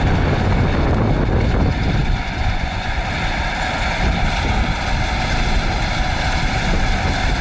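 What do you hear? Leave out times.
CLAAS Lexion combine harvester running under load while cutting and threshing soybeans. Its engine and threshing machinery make a steady noise that grows a little louder as it draws close.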